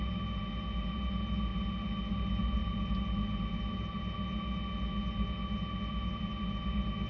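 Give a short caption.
Bell 206 JetRanger helicopter on the ground, its Allison 250 turboshaft running steadily with the rotor turning, heard from inside the cabin: a steady turbine whine of several even tones over a low rumble.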